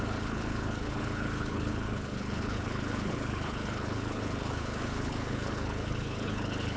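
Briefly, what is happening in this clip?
Engine of a small vehicle running steadily during a ride, with a few faint high rising and falling squeaks over it.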